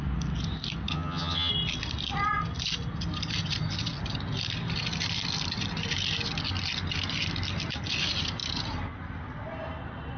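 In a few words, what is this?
foil wrapper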